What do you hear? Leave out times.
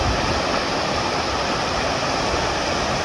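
Steady rushing of a mountain stream, with an uneven low rumble underneath.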